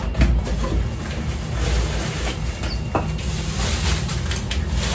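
Bubble wrap and cardboard rustling as a wrapped glass pot lid is handled and lifted out of a box, with a couple of light knocks.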